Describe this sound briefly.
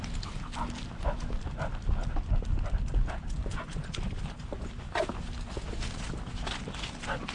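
A vehicle passing close by on the street.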